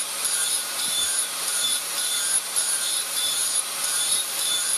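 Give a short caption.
Electric angle grinder running at speed, its disc grinding the edge of a forged steel axe head: a steady high whine over a harsh grinding rasp that rises and falls continually as the disc is worked against the metal.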